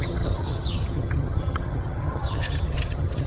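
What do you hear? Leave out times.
Cat crunching dry kibble close up: irregular clusters of quick, crisp crunches, with small birds chirping in the background over a steady low rumble.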